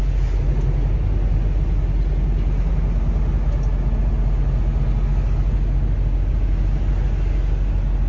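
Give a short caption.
Steady low rumble of a semi truck moving down the highway, engine and road noise heard inside the cab.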